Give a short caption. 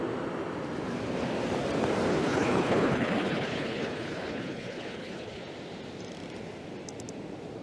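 Sea waves breaking on a sand beach and washing up the shore.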